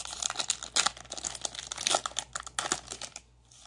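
Foil wrapper of a Yu-Gi-Oh! booster pack crinkling and crackling as it is torn open by hand, stopping about three and a half seconds in.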